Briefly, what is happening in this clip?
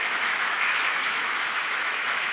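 Concert audience applauding.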